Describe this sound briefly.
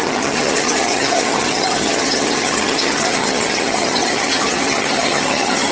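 Aquarium water circulating: a steady trickling, bubbling splash of filter or aerator water at the tank surface, over a faint constant electrical hum from the pump.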